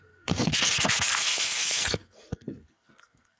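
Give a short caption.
Handling noise from the phone recording: a run of irregular knocks and taps.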